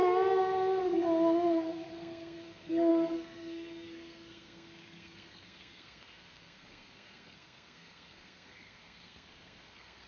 Bridge, Saint-Hubert, Belgique - Reverberation under the bridge.
Reading an info leaflet about the hydroelectric power plant, voice impro by Alice Just.
Birds, train passing above.
Tech Note : SP-TFB-2 binaural microphones → Olympus LS5, listen with headphones.
Luxembourg, Wallonie, België / Belgique / Belgien